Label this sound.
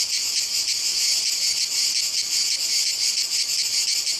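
cicada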